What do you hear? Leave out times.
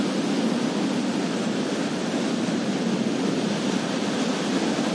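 Sea surf breaking and washing up a sandy beach in a steady rush, with wind buffeting the microphone.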